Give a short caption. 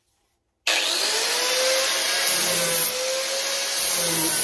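After a few faint knocks, an angle grinder runs against a wooden axe handle, shaping the wood.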